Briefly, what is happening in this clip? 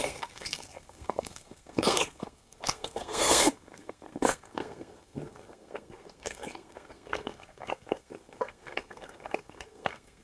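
A person biting into and chewing sauce-glazed grilled chicken, close to the microphone.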